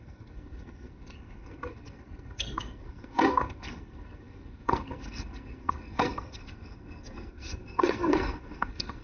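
Tennis ball being struck by rackets and bouncing on a hard court during a rally: sharp pops a second or two apart, the loudest near the end as the near player hits a forehand.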